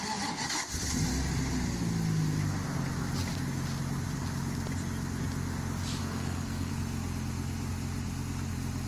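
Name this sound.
truck engine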